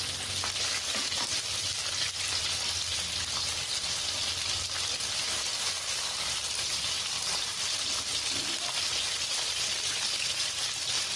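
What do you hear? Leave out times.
Breaded risoles deep-frying in hot oil in a wok: a steady, even sizzle of bubbling oil.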